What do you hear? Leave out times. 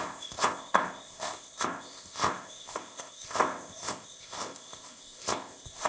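Kitchen knife dicing an onion on a plastic cutting board.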